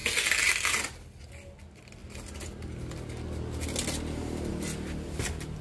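Packing tape pulled off the roll in a loud rasping burst about a second long as it is wrapped around a cardboard parcel, followed by a few shorter crackles of tape and cardboard. A low steady hum rises underneath from about midway.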